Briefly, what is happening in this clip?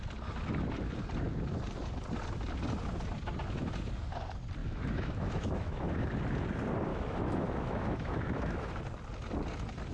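Wind rushing over the microphone of a mountain biker's action camera at speed, mixed with tyre noise and rattling from the bike on a dry dirt trail.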